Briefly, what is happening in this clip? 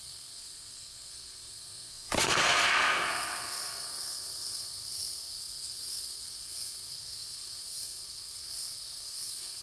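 A three-barreled .36-caliber Duck Foot black-powder volley pistol firing.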